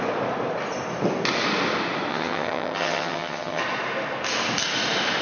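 Ball hockey play in a reverberant hall: several sharp clacks of sticks striking the ball and the ball hitting the boards, over a steady din of players' and spectators' voices.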